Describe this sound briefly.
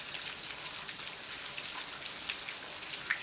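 Steady rain falling, with many sharp individual drop hits.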